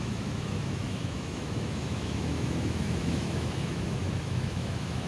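Wind buffeting the camera microphone: a steady, fluttering low rumble with no distinct events.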